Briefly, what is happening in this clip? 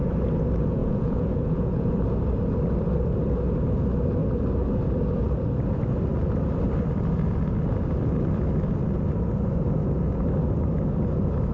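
Wind buffeting a GoPro microphone on a fast road-bike descent: a loud, steady, low rumble of rushing air and road noise.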